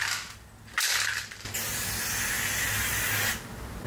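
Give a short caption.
Aerosol spray paint can hissing in long, steady sprays.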